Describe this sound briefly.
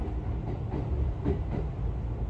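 Running noise heard inside a Kintetsu express train's passenger car: steady wheel-and-track rumble with clacking over rail joints and a few brief wheel or brake squeals.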